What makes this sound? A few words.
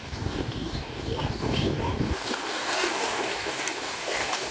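wind, waves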